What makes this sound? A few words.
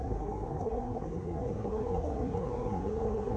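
drone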